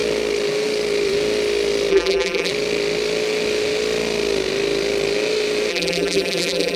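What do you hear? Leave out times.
Makita compact cordless hammer drill running in hammer mode on speed 2, its masonry bit boring steadily into a concrete block. The tone holds even, sagging slightly in pitch a few times as the bit bites.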